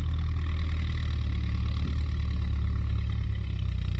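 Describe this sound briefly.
Ford 6610 tractor's four-cylinder diesel engine running steadily as it pulls a seven-disc plough, with a couple of short knocks.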